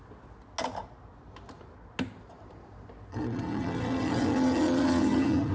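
A few sharp clicks and knocks, then a capsule espresso machine's pump starts about three and a half seconds in with a steady buzzing hum and a hiss as the coffee brews through the capsule.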